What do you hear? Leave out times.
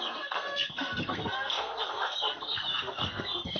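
A large flock of native chickens clucking and calling continuously as they feed, with many short high calls over lower clucks.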